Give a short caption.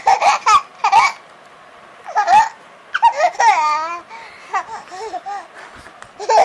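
A baby laughing and babbling in short high-pitched bursts.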